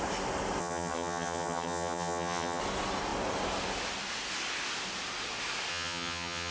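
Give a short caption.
Steam hissing steadily from BR Standard Class 7 'Britannia' Pacific steam locomotive 70013 while it stands, with no exhaust beats.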